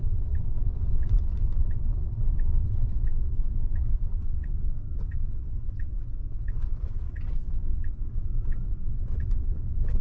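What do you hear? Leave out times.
Steady low road-and-tyre rumble inside the cabin of an electric Tesla Model X driving at low speed.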